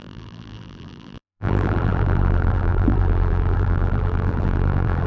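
A fishing boat's engine running with a steady low drone, heard inside the cabin. It comes in abruptly about one and a half seconds in, after faint steady background noise.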